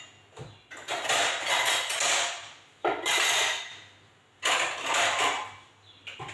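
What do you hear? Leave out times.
Stainless steel pots and pans clanking and clattering as they are handled and stacked on a kitchen counter, in repeated irregular knocks.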